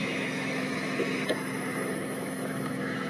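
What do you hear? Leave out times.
A steady low motor hum under a light hiss of wind.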